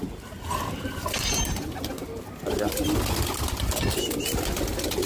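Domestic pigeons cooing in a wire-mesh loft, with scattered sharp clicks and a couple of soft thumps as the birds are handled.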